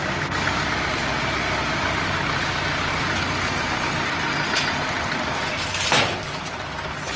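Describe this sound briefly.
A heavy vehicle's engine runs steadily.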